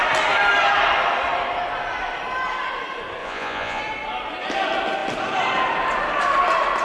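Sounds of indoor futsal play: the ball being kicked and struck on the court, with players calling out to one another.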